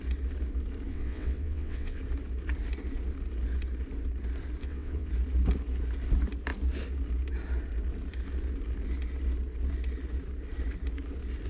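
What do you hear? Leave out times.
Steady low rumble of wind buffeting the microphone and tyres rolling over rough concrete on a moving ride.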